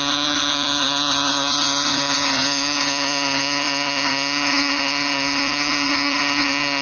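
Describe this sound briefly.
Clanford Clan 0.24 cc model diesel engine, a tiny two-stroke, running and driving a small propeller.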